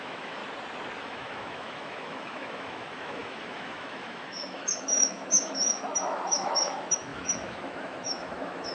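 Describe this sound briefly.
Common kingfisher calling.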